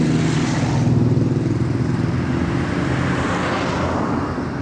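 Motorcycles passing on the road: a small trail bike rides by close and pulls away, just after a sports bike, and the engine and road noise fade near the end.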